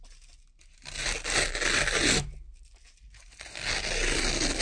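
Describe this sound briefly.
Velcro hook-and-loop patches peeled off one after another.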